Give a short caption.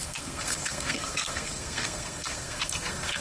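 Close-up eating sounds: a man biting and chewing grilled pork ribs.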